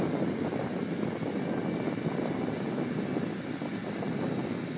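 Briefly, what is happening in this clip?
Several Case IH Quadtrac four-tracked tractors' diesel engines running hard under heavy load, pulling through deep mud.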